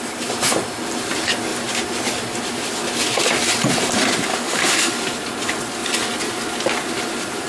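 Puppies' claws clicking and pattering on a tiled floor as they scuffle over rope toys, with a sharper knock about three and a half seconds in. A short rustling scuffle near the end.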